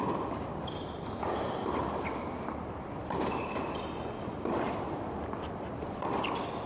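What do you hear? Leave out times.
Tennis ball being hit back and forth in a rally on an indoor hard court.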